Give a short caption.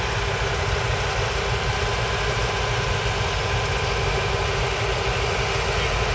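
CN diesel-electric locomotives running at low throttle as they move slowly along the track, a steady low engine rumble that grows gradually louder as they draw closer.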